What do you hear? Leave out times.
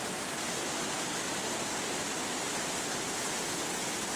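Steady rush of a fast-flowing mountain river or stream, an even, unbroken wash of water noise.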